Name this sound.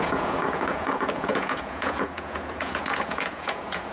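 plastic tap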